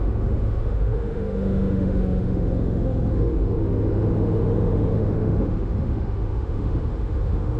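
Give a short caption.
Chevrolet Corvette ZR1's supercharged V8 running while the car is driven, heard as a steady engine drone from inside the cabin.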